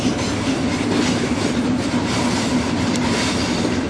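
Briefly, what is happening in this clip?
Passenger trains rolling past on the line, a long ICE high-speed train among them, with a steady loud rolling noise.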